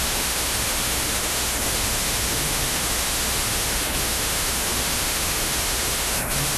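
Steady static hiss spread evenly from low to high pitches, with no speech to be heard.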